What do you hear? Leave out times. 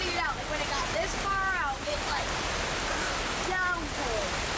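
Heavy rain pouring down steadily on a campsite, a dense, even rush of water falling on the camper, its awning and wet pavement.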